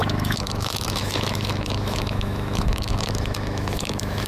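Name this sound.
plastic bag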